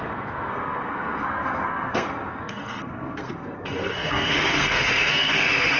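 Milwaukee FUEL cordless drill boring into the BMW E36's steel door frame. It starts quietly, then about three and a half seconds in it speeds up to a loud, steady whine that rises briefly in pitch and stays at its loudest until it stops at the end.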